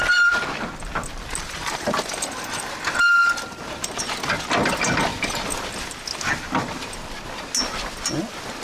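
Steel tow-bar coupler being worked onto a hitch ball, metal clanking and scraping, with scattered knocks. Two short ringing metallic squeals come about half a second and three seconds in.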